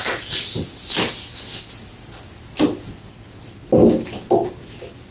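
Disposable gloves being pulled on: a few short rubbery rustles and snaps. A sharp knock about three and a half seconds in is the loudest sound.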